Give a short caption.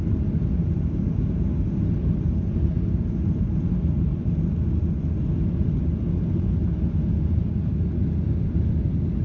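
Boeing 737 jet engines at takeoff power, heard from inside the cabin as a loud, steady low rumble through the takeoff roll, liftoff and initial climb.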